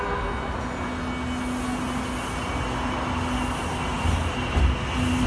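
Subway train pulling slowly into an underground platform: steady running noise with a low, even hum, and a few heavier low thuds near the end as the front passes close by.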